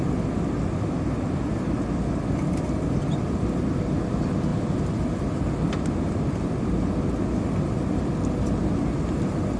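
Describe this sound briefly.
Cabin noise of an Airbus A320-232 on approach descent: a steady rumble of airflow and its IAE V2500 turbofan engines, with a faint steady hum.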